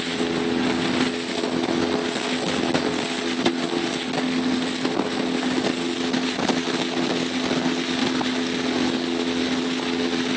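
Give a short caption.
Engine of a small motorboat running steadily at cruising speed, a constant hum under wind on the microphone and water rushing past the hull.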